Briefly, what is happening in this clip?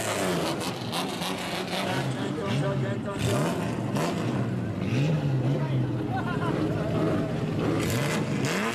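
Several straight-piped old Japanese car engines revving over and over, their exhaust notes rising and falling and overlapping, with crowd voices underneath.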